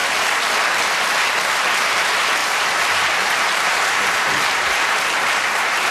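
Studio audience applauding: dense, steady clapping that starts suddenly.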